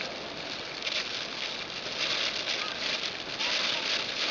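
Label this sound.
plastic bag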